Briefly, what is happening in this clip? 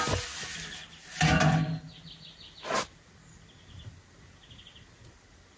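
A few sharp knocks and scrapes of work with stone.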